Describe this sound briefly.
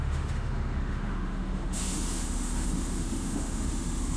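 Inside a LiAZ 5292.67 city bus on the move: its YaMZ-53624 natural-gas engine runs with a steady low drone under road noise.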